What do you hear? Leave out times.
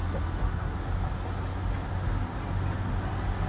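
Road and engine noise heard from inside a moving car's cabin: a steady low rumble that slowly grows louder.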